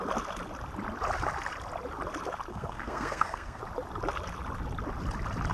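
Kayak paddle blades dipping and splashing in repeated strokes, with water sloshing along the hull and wind rumbling on the microphone.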